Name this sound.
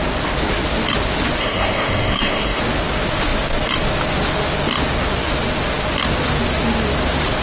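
vibrating motor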